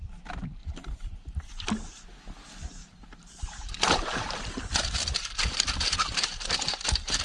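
A hooked pike splashing at the water's surface as it is scooped into a landing net: a dense run of rapid splashes starting about four seconds in.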